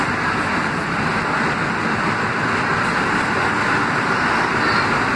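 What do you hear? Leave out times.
Steady running noise of an R160 subway car moving through a tunnel: the wheels on the rails make an even rumble that holds at one level.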